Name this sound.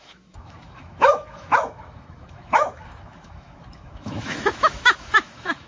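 dog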